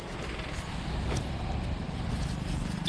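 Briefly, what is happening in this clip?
Steady low rumble of vehicle engines and road traffic.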